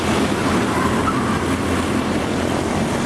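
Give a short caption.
Engines of scaled-down stock cars racing on a small indoor oval, running steadily.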